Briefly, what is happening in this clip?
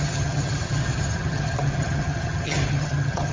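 Steel spatula scraping and clicking against a stainless-steel kadai as thick masala is stirred.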